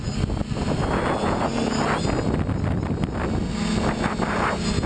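FPV quadcopter's electric motors and propellers whirring up close, heard through the drone's onboard camera, with wind rushing over the microphone as it flies.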